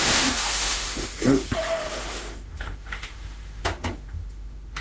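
Plastic wrapping rustling and crinkling as it is pulled off a telescope tube, loudest at the start and dying away after a couple of seconds. A few light knocks follow as the tube is handled and laid down.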